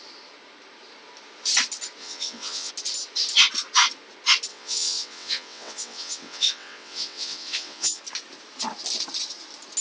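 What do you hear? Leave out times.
A pug and a small fluffy dog play-fighting.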